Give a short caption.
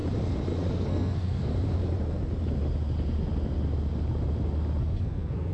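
Vehicle engine running steadily under way, with wind buffeting the microphone.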